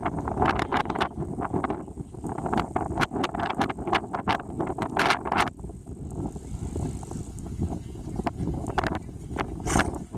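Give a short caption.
Wind buffeting the microphone.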